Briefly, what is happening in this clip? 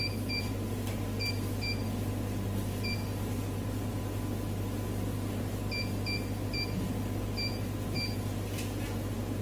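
Keypad beeps of a Cornley K-Lite 3 electrolyte analyser as quality-control target values are keyed in: short high beeps, one per key press, coming in quick groups of two to four, over a steady low hum.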